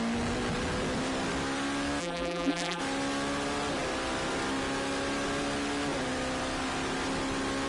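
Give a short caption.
Oreca 07 LMP2 prototype's Gibson V8 racing engine at speed, heard from the cockpit.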